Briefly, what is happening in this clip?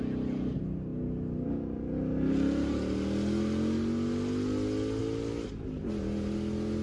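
A 2018 Ford Mustang GT's 5.0 L V8, breathing through catless headers, an X-pipe and an AWE Touring resonated catback, heard from inside the cabin under hard acceleration.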